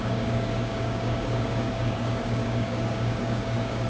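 Steady low mechanical hum with a faint higher steady whine, unchanging throughout, like a household appliance or fan running.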